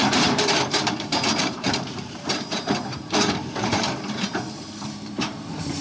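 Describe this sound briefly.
SANY SY215 excavator digging a trench: its diesel engine runs steadily under irregular clanks and scrapes as the steel bucket cuts into the soil.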